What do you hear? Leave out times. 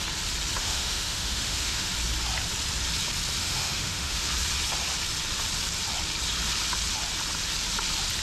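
Whole masala-coated fish shallow-frying in oil in a wide metal pan, sizzling steadily, with faint clinks of metal utensils against the pan.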